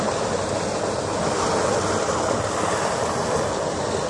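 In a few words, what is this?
waves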